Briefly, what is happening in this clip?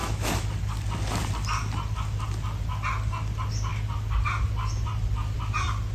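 Chickens clucking in short, irregular calls over a steady low hum.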